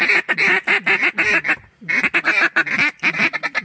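Duck call blown in a rapid run of mallard quacks, about seven a second, with a short break about two seconds in: calling to circling ducks to draw them into the decoys.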